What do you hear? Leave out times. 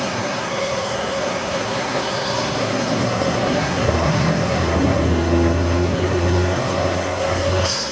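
SUMMIT TLR 106 radial arm drill running: a steady mechanical whir with a constant hum from its motor and gear train.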